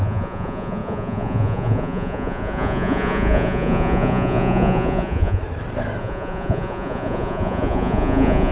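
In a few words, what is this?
motorcycle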